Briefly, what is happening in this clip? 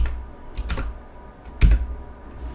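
Typing on a computer keyboard: scattered single keystrokes.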